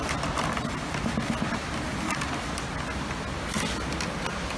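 Light, scattered clicks and taps of soaked buff willow rods knocking and rubbing against one another as they are twisted around the uprights during weaving, the clearest click about three and a half seconds in.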